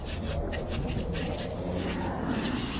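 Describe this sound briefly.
Street ambience heard while walking.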